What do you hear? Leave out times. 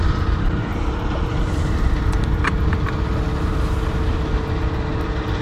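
A steady engine drone.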